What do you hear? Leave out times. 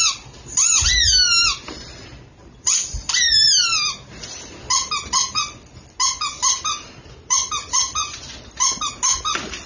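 Dog whining excitedly.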